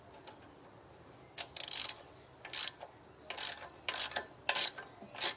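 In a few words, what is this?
ratchet wrench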